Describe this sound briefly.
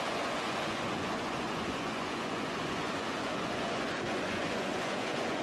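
Sea surf washing steadily on the shore, mixed with wind buffeting the microphone.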